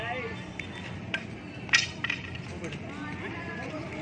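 Rattan arnis sticks clacking in a few sharp strikes: one a little past a second in, the loudest about halfway through, then two quick lighter ones right after.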